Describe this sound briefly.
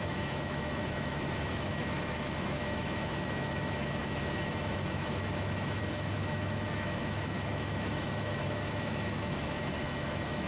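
A heavy forklift's engine running steadily, heard from inside its enclosed cab, with a steady whine over the hum.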